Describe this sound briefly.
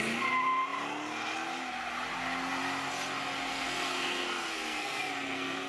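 Chevrolet Chevelle convertible doing a burnout: the engine revs up hard and holds high while the rear tyres spin and squeal.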